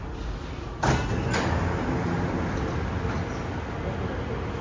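Inside a Singapore MRT train car: a sudden clunk about a second in, then a second one just after, followed by the train's steady running rumble with a faint hum.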